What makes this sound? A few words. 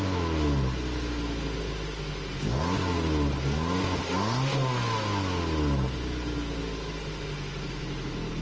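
car exhaust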